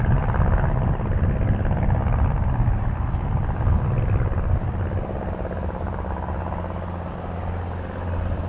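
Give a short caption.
Single-engine propeller light aircraft running at high power on its takeoff run and climb-out, a steady engine-and-propeller drone.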